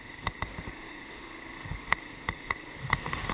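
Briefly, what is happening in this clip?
Motorcycle engine.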